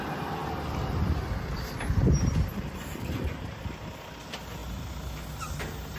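Heavy lorry engine running with a low rumble, louder for a moment about two seconds in.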